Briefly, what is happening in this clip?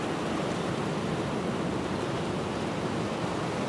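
Mediterranean surf breaking and washing over a rocky shore: a continuous, steady rush of churning water and foam, with no single crash standing out.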